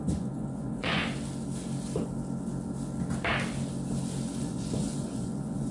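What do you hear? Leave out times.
Kitchen prep knocks.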